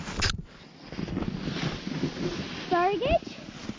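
Snowboard sliding and scraping over snow, with a sharp knock about half a second in. A short rising shout cuts in about three seconds in.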